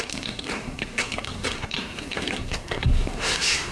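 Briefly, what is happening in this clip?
Close-miked eating sounds: a man biting into and chewing a soft baby pav bun with pav bhaji, with many small wet mouth clicks and smacks.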